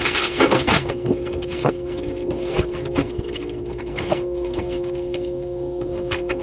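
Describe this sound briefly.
Kitchen prep sounds: scattered knocks, taps and clatters of utensils on a wooden cutting board and a tray.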